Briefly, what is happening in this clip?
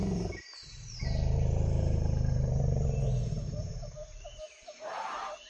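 Wildlife soundscape: birds chirping throughout.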